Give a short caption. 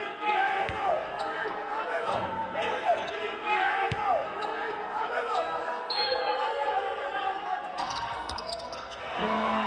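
Gym game sound from a basketball game.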